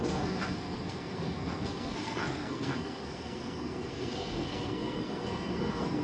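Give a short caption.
Tram running over a track junction, heard from inside the car.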